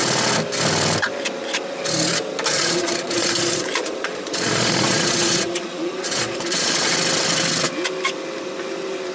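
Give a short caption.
Knife-handle pieces being shaped by hand with an abrasive, in irregular scraping strokes that stop and start. A faint steady hum runs underneath.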